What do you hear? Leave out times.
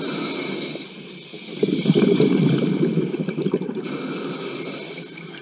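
Scuba diver breathing through a regulator underwater.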